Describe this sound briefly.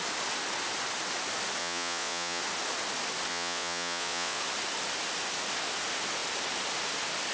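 Waterfall and the creek's rapids below it, a steady loud rush of water pouring and churning over rocks.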